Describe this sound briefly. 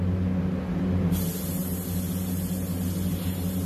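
Airbrush spraying white paint.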